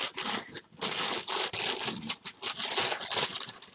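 Plastic packaging crinkling and rustling in irregular bursts as a replacement laptop LCD panel is unwrapped from its wrap.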